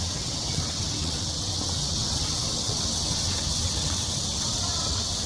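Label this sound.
insects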